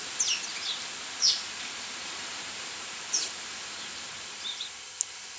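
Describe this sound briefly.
Sparrow chirping.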